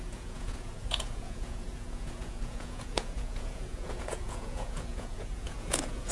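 Someone biting and chewing a matcha macaron, with scattered crisp crackles of the meringue shell that come closer together and louder near the end, over a steady low hum.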